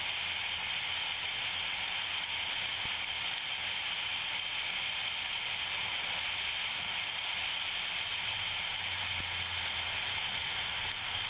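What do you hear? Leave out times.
2014 Ford Focus ST's turbocharged 2.0-litre four-cylinder heard inside the cabin, accelerating out of a corner on a wet track.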